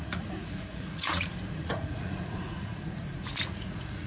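Chunks of raw beef dropped into a pot of water, plopping and splashing a few times, loudest about a second in and again past three seconds. A steady low hum sits underneath.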